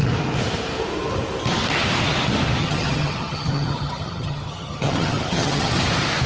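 A ball bouncing on a hard court floor, giving irregular thuds, with sharper smacks about one and a half seconds in and several more in the last two seconds.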